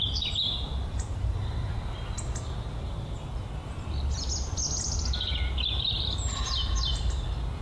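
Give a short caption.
Birds chirping and singing in short, high-pitched phrases scattered throughout, over a low steady rumble.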